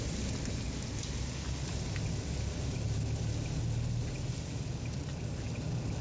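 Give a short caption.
Car driving through a sandstorm, heard from inside the cabin: a steady low engine and road rumble.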